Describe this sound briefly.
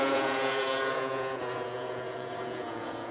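800cc four-stroke MotoGP racing motorcycle engines at high revs, the pitch climbing and dropping with gear changes. The sound swells and fades several times as bikes pass.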